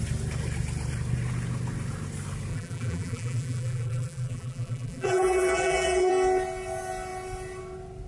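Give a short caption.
GE WDG-4G diesel freight locomotive passing at the head of a container train, its engine giving a steady low chugging rumble.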